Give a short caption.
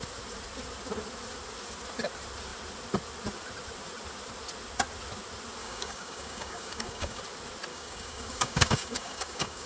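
Many honeybees buzzing steadily as they fly around a hive box just after a swarm transfer. Occasional sharp knocks of wooden hive equipment being handled break through.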